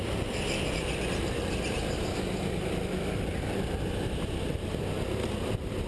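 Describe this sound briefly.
Go-kart running flat out around a track, heard from a camera mounted on the kart: a steady, loud mix of engine and rolling noise.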